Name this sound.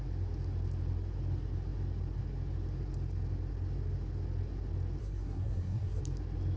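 rumble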